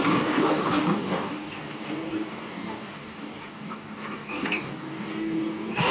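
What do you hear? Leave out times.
Sany excavator at work on blasted rock: its diesel engine runs steadily under load while the bucket grinds into the rock pile and dumps rock into a steel dump-truck body with loud clattering crashes, several times over.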